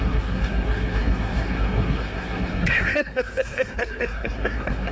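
Steady low hum of the ship's machinery. About three seconds in comes a short high cry, then a run of laughter, about five 'ha' pulses a second, that fades out after a couple of seconds.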